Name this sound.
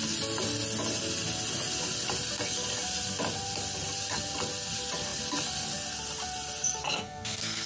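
frying pan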